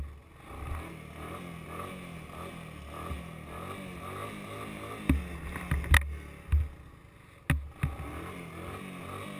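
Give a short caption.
Honda three-wheeler's single-cylinder engine revving up and down under the rider, with wind buffeting the helmet camera's microphone.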